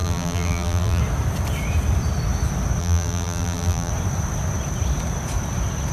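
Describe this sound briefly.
Insects trilling in one steady, high, unbroken tone, faint against outdoor background noise.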